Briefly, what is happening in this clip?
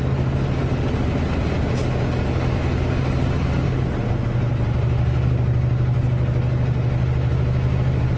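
Semi-truck's diesel engine heard from inside the cab while driving, a steady low drone with road noise.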